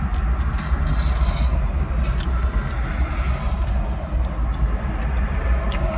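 Steady low rumble of a car idling, heard from inside the cabin, with a few small wet mouth clicks and smacks from eating and licking honey off fingers.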